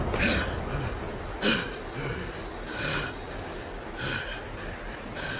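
Heavy, labored breathing from an anime character, short breaths about once a second, as the rumble of an explosion dies away at the start.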